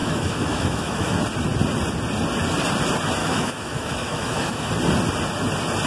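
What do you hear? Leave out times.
Thunder rumbling in long rolling swells over steady rain.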